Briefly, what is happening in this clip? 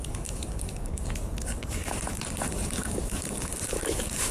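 Wood campfire crackling, with many irregular sharp pops.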